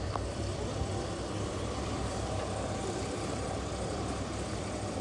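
A large vehicle engine running steadily, a low even rumble, with one short click shortly after the start.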